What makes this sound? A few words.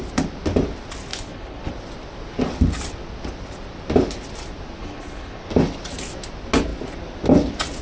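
dough kneading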